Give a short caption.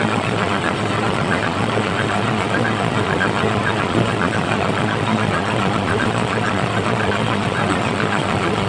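Sawmill engine running steadily at a low hum.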